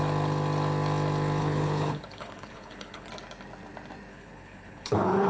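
DeLonghi PrimaDonna Soul bean-to-cup machine humming steadily while it pumps espresso into the cup, cutting off about one and a half seconds in. After a quieter pause of about three seconds, a different hum from the machine starts abruptly near the end.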